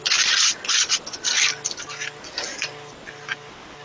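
Metal palette knife scraping paste across a stencil laid on paper: a run of short, quiet scrapes, a few a second.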